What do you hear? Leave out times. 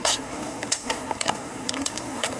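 SKS semi-automatic rifle (7.62×39 mm) firing two strings of five shots, each shot trailing a long echo.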